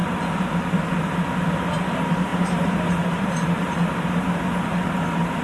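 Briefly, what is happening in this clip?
Sapporo Municipal Subway Tozai Line 8000-series train running through the tunnel on rubber tyres, heard from inside the car. The ride sound is a steady low hum with a thin steady whine above it and even rolling noise, with no change in speed.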